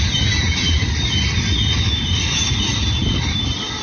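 Freight cars of a Union Pacific manifest train rolling past: a steady low rumble of steel wheels on rail, with a high, wavering squeal from the wheels over it.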